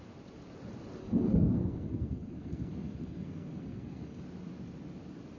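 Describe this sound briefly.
Steady hiss of heavy rain from a thunderstorm.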